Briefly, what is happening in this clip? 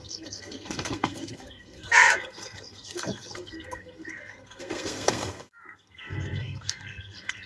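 House crows calling among themselves.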